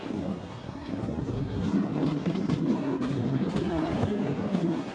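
Snowboard sliding over packed snow: a steady rough scraping hiss, broken by many short scrapes of the edges.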